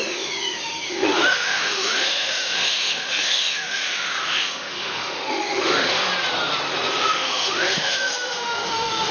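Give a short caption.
Electric air blower running, blowing dust out of a laptop's cooling fan and heatsink: a steady rushing noise with whining tones that glide up and down in pitch.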